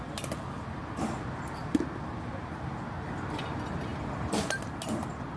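Scattered sharp knocks of softball batting practice, balls and bats striking in the batting cages, over a steady background hum. The loudest knock comes about two seconds in, with a small cluster near the end.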